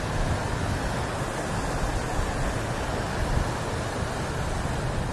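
Fast-flowing stream rushing over rocks: a steady, even roar of white water.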